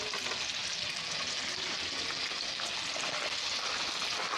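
Food sizzling on a Cadac Safari Chef 30 Lite portable gas barbecue: a steady hiss dotted with frequent small crackles.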